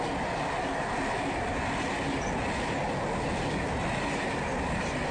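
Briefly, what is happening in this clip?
Freight train of covered wagons running past at close range through a station without stopping: a steady, loud rumble and clatter of wheels on the rails as the wagons roll by.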